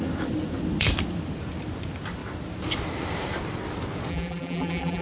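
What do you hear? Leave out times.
Small handling sounds of hands working with wiring at a battery.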